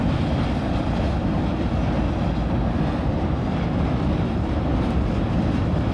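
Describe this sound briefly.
Norfolk Southern freight train passing close: its diesel locomotives running and freight cars rolling by with wheels clacking over the rail joints, as a steady loud rumble.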